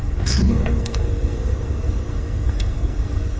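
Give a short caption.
Handling noises of a small circuit board on a wooden workbench.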